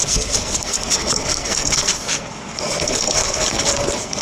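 Fishing reel ticking rapidly while a hooked fish is being played, with a steady hum joining in over the second half.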